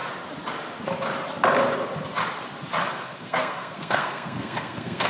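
A horse's hoofbeats as it canters on the soft footing of an indoor arena, a beat about every half second.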